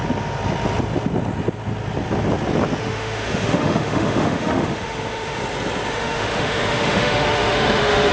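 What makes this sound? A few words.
tractor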